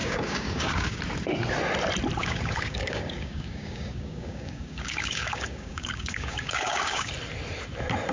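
Water splashing and sloshing at the pond's edge as a caught bass is let back into the water, with handling noise and a short louder burst about six and a half seconds in.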